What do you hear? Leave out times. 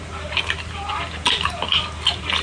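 Close mouth sounds of a person chewing and biting baked chicken thigh with its skin.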